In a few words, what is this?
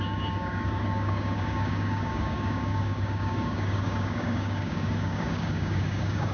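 diesel train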